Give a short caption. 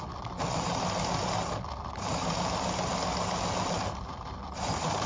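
LEGO Technic gearbox driven by an electric motor, plastic gears and axles whirring.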